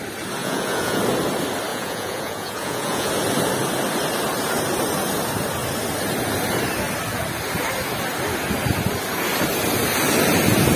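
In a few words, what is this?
ocean waves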